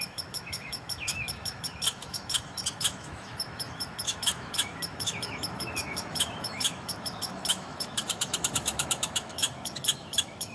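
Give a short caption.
Two red squirrels quarrelling.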